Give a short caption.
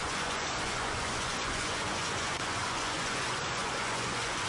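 Heavy rain and hail falling steadily, an even, unbroken hiss.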